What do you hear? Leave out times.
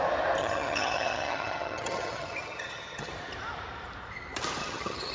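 Badminton rally in a large echoing hall: sharp cracks of rackets hitting the shuttlecock at irregular intervals.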